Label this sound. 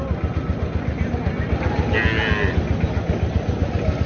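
engine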